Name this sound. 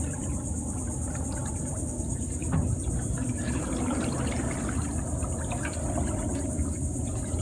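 canoe paddling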